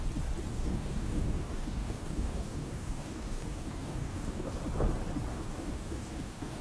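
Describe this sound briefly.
Steady rain with rolling thunder, several deep rumbles swelling and fading.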